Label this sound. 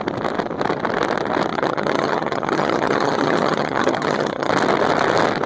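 vehicle road noise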